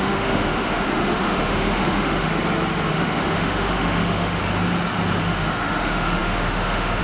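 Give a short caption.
Leopard 2A4 tank's V12 diesel engine running loudly and steadily as the tank manoeuvres slowly inside a large hall. A steady high whine rides over the engine note.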